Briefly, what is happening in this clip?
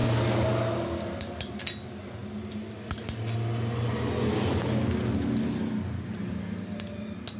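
Metal spanner clinking and ticking on the nut of a clutch assembly as it is worked, in many short irregular clicks.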